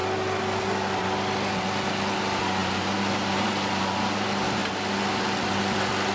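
Case Uni-Loader skid steer's engine running steadily while the machine holds a log on its forks.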